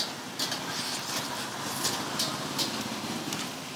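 An engine running steadily in the background, a low rumble with a fast even pulse, with light sharp clicks every half second or so.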